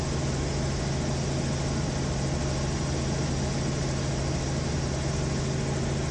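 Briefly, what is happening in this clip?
Helicopter in flight: steady, loud engine and rotor noise with a strong low hum.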